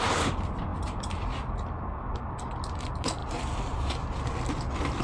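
A knife slitting the packing tape on a cardboard box, with hands scraping and knocking on the cardboard in short sharp clicks, the loudest just after three seconds, over a steady low hum.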